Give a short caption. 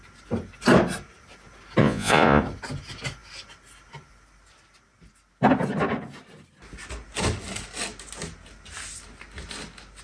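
Loose wooden boards and panels of an antique wooden chest knocking and scraping as they are shifted and pulled apart by hand.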